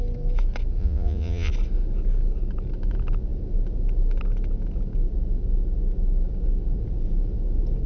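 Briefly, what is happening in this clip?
Land Rover Discovery 3 driving on beach sand, heard from inside the cabin: a steady, loud, low rumble of engine and tyres, with a few brief sharp noises over it.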